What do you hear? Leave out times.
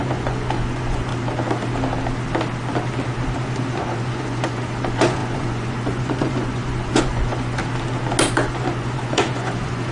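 Scattered clicks and taps of a boxed anime figure and its plastic packaging being handled and unpacked.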